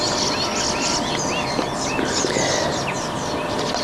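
Small birds singing, a run of short, repeated arched chirps over steady outdoor hiss, with a couple of sharp clicks near the end.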